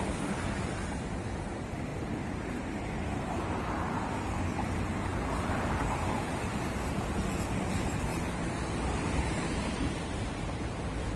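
Steady road traffic on a busy city street: engines and tyres of passing buses, cars and trucks, swelling as a vehicle passes close about halfway through.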